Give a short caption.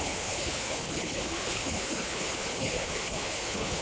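Steady rush of running water, with faint murmuring voices in the background.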